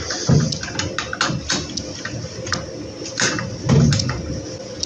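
Screwdriver and small screws and washers clicking and tapping against the plastic housing of a chainsaw attachment for an angle grinder as it is put together by hand. Irregular light clicks, with a louder knock about four seconds in.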